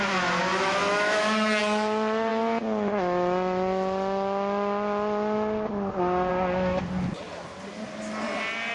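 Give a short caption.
Rally car engines at full throttle.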